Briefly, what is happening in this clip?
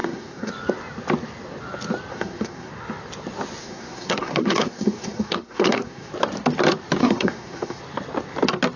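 Cast net being shaken out over a plastic crate to free the caught prawns.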